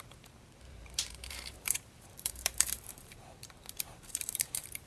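Flush side cutters snipping excess dovetail tabs off 3D-printed plastic trays: a scattered series of sharp clicks and snaps, with light knocks from the plastic parts being handled.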